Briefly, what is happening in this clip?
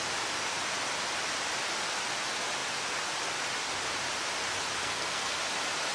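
Heavy rain falling steadily, a dense even hiss with no thunder.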